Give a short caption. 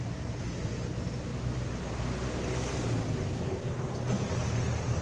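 Steady outdoor background noise.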